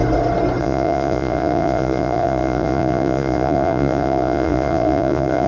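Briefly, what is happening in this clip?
Drill press motor running steadily while a used quarter-inch four-flute end mill, worked through a cross slide table, takes a shallow cut in a metal disc.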